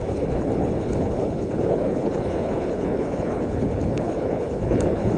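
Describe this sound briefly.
Wind rushing over a bicycle-mounted action camera's microphone, damped by a foam cover, with road and tyre noise beneath.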